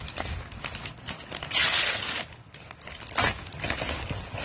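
Parcel packaging crinkling and tearing as it is unwrapped by hand, in several rustling bursts, the loudest about two seconds in.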